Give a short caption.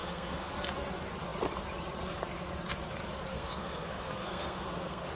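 Honeybees buzzing in a steady hum around an open Layens hive, with a few light knocks as the wooden frames are handled.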